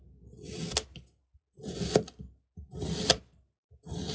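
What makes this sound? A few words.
kinetic sand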